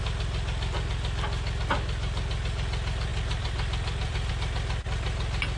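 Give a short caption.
Old Massey Ferguson backhoe's engine running steadily with a knocking clatter, with occasional metallic clanks scattered through.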